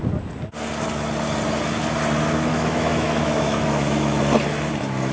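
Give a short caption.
Jeep engine running under load as it climbs a steep dirt slope.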